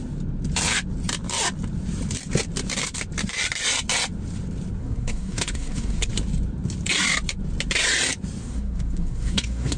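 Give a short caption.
Packing tape pulled off a handheld tape dispenser in short screeching rips, over and over, as it is run along a cardboard box, with rubbing as the tape is pressed down between pulls.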